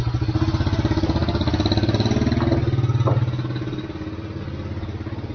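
A small motorbike engine running close by with a steady pulsing note, which fades away about three and a half seconds in.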